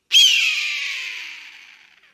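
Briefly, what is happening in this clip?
Eagle scream.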